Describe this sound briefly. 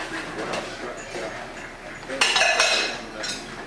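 Irregular sharp clacks and clicks of hard objects knocking together, a dozen or more spread unevenly, with a few quick flurries, over faint voices in the room.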